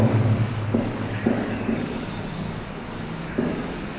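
Dry-erase marker writing on a whiteboard: a series of short, faint scratching strokes as words are written out.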